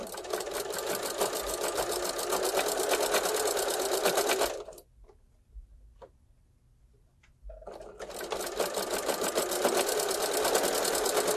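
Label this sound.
sewing machine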